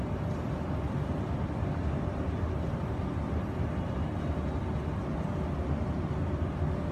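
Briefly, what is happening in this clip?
Steady low background rumble and hum with faint steady tones, unchanging throughout, with no distinct events.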